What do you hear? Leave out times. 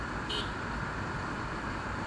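Bajaj Pulsar motorcycle running at highway speed, a steady engine and road noise.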